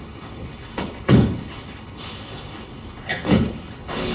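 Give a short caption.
Pneumatic upholstery staple gun driving staples into a tufted Chester seat.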